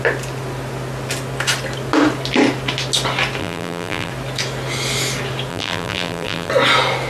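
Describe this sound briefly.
Close-miked eating and handling noises at a table of fried fish: scattered sharp clicks and crackles.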